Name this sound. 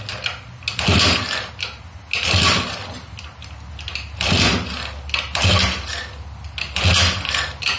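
scooter kick-starter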